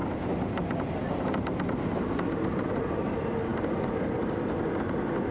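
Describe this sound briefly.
KiHa 31 diesel railcar running at speed, heard from inside the passenger cabin: the steady noise of its diesel engine and wheels on the rails, with a few faint clicks.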